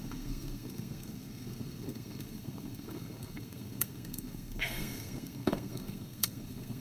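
A person sipping tea from a cup, with a couple of light clicks of the cup, over a steady low background noise.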